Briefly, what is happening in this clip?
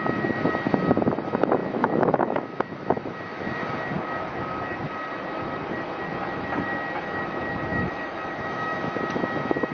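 Airbus A330-200 jet engines heard from afar as the airliner rolls out after landing.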